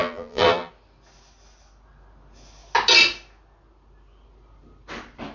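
Dishes and utensils clattering as they are handled: two sharp knocks right at the start, another about three seconds in, then a few softer taps near the end.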